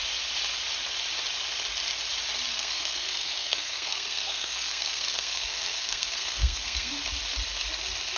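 Chicken skewers sizzling steadily on an electric contact grill, a constant frying hiss. A few low thumps come about six and a half seconds in.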